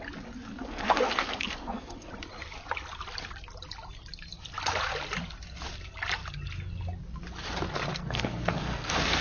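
Water trickling and splashing, with louder splashes about a second in, about four and a half seconds in and near the end.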